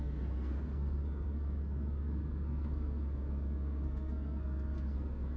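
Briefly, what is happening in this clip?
Hitachi excavator's diesel engine running steadily under load as the arm works, heard from inside the cab as a constant low drone. A faint higher whine comes and goes over it.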